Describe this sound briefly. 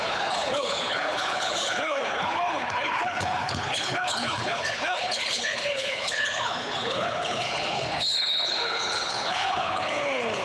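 Echoing gymnasium sound of a basketball game: a basketball bouncing on the hardwood court amid the voices of players and spectators.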